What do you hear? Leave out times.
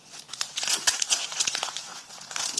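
Wrapping being crinkled and torn open by hand as a small gift is unwrapped.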